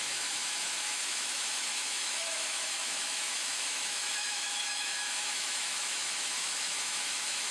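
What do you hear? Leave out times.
Fimaksan hydraulic vertical band saw and automatic log carriage running: a loud, steady hiss-like machine noise.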